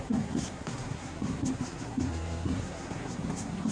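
A marker pen writing on a whiteboard: a run of faint, short strokes and taps as words are written out.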